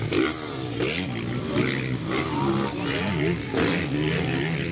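Several motocross bikes' engines revving hard and backing off as they race over the jumps, their overlapping pitches rising and falling.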